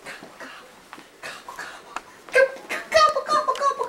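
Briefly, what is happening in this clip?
Soft footsteps and small knocks in a quiet house, with faint whispering.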